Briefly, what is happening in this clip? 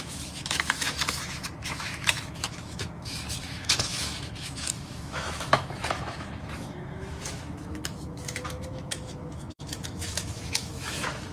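Small, scattered rustles and clicks of paper and tape being handled on a craft desk, with a few sharper snips among them.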